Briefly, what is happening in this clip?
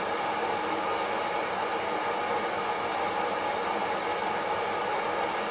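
Kaffelogic fluid-bed coffee roaster running mid-roast, its blower pushing hot air up through the beans with a steady, unbroken whoosh.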